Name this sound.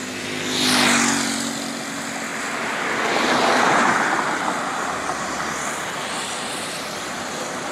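vehicle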